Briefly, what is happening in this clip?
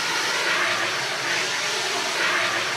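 A steady, loud rushing hiss that swells and eases slightly.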